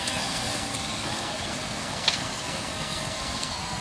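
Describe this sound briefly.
John Deere 6250R tractor's six-cylinder diesel engine running under load while pulling a six-furrow Lemken reversible plough.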